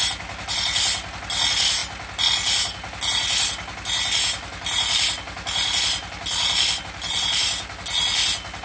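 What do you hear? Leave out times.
Grinding wheel on a small electric motor sharpening the teeth of a long steel saw blade, one tooth at a time.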